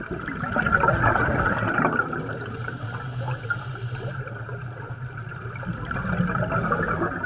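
Air bubbles rising through water, heard underwater as a steady bubbling rush that fades out at the very end.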